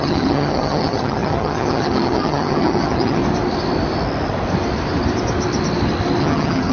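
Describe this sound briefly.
Steady outdoor rumble of distant engine noise, with short high chirps repeating throughout.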